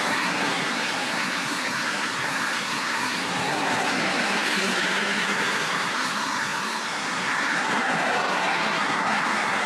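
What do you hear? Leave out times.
Steady rushing of a fast mountain river running over rocks.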